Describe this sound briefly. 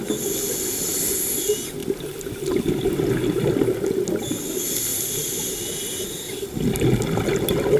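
Scuba diver breathing through a regulator underwater.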